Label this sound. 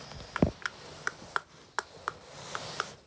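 clicking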